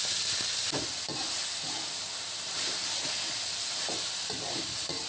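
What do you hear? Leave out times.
Hot oil sizzling in a wok as a ground garlic-and-pepper paste fries with shallots.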